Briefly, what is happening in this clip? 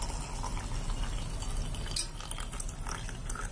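Light clinks of a ceramic bowl against a glass teapot.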